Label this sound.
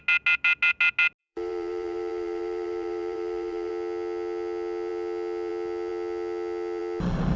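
heart monitor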